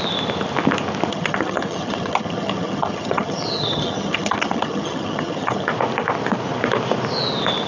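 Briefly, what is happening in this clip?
Many sharp, irregular clicks and taps from small animals at a feeder.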